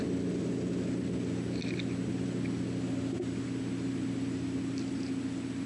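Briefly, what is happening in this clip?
A steady low hum made of several held tones that do not change, with a few faint, scattered ticks over it.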